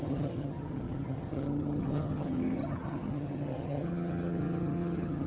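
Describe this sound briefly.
Dirt bike engine running at steady revs while the bike is ridden along a dirt trail.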